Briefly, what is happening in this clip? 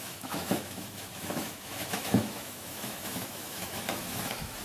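Crinkling and rustling of a straw-stuffed woven plastic sack as a lion cub pounces on and wrestles it, with irregular sharper crackles as the sack is gripped and shoved.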